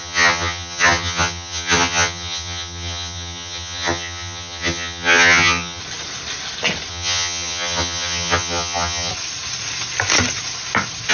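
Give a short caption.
A kitchen knife chopping vegetables on a plastic cutting board: irregular knocks of the blade striking the board, some much louder than others.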